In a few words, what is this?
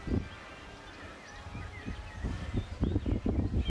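wind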